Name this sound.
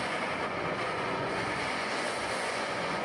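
noise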